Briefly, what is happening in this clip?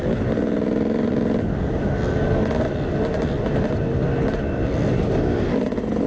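Motocross bike engine heard from the rider's helmet, revving up and down as the rider opens and shuts the throttle around the track.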